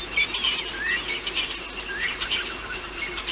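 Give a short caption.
An insect trilling in rapid, even pulses throughout.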